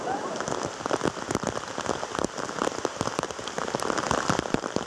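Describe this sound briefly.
Rain falling on standing floodwater: many close-spaced, irregular drop hits.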